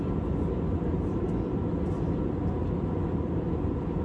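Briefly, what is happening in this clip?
Airbus A320neo cabin noise heard from a window seat beside the wing in flight.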